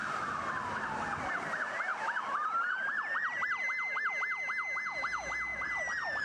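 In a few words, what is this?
siren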